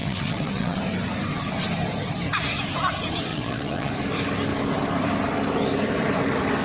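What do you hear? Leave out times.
Steady low hum of motor-vehicle noise.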